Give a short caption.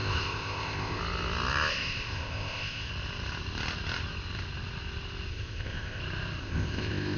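Dirt bike engine running and revving unevenly as it is ridden over a rough trail, with clattering and scraping from the bike over the ground.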